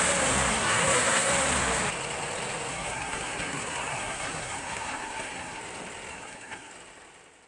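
Mahindra 595 tractor's diesel engine running, with a strong low rumble for about the first two seconds; it then drops suddenly to quieter, steady running that fades out near the end.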